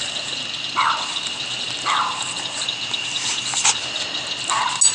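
Night insects, crickets or similar, trilling steadily in a high chorus, with a short lower-pitched animal call repeating roughly once a second. A single sharp click near the end.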